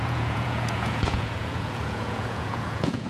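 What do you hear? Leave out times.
Aerial firework shells bursting.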